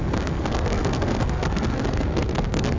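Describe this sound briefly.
Moto Morini motorcycle ridden at steady road speed, heard from an onboard camera: its engine running under a steady rumble of wind noise on the microphone, with rapid crackling from wind buffeting.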